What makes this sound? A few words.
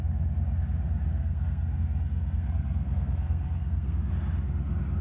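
diesel locomotive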